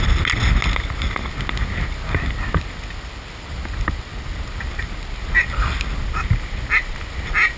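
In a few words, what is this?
duck call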